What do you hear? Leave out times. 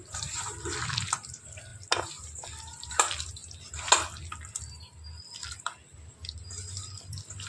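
Bare hands squelching raw chicken pieces in a thick, wet spice marinade in a stainless steel bowl: irregular wet squishes and smacks as the meat is turned and rubbed.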